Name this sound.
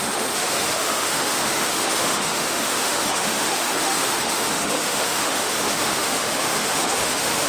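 waterfall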